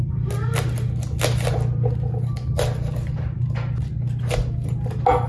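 Cauliflower leaves being snapped and torn off the head by hand: scattered crisp cracks, with two louder snaps near the end.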